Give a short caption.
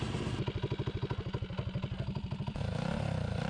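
Tillotson 225 single-cylinder engine on a Mega Moto 80/105 minibike running, freshly fitted with a 28 mm D-slide carburetor on an open velocity stack.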